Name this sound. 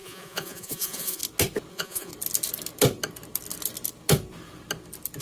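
soap cutter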